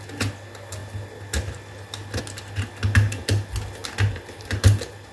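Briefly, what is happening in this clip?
Fast scratching and scraping strokes of a small hand tool scrubbing at a wireless microphone's corroded battery contacts.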